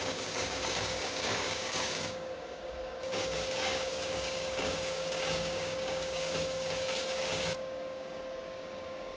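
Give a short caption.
Electric arc welding on a steel tricycle axle: the arc crackles and sputters in two runs.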